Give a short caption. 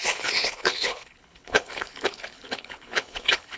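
Close-miked eating sounds.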